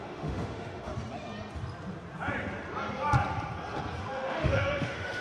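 Echoing gym with several spectators and players calling out and talking over one another, the voices growing louder about halfway through. A basketball thuds on the hardwood floor a few times.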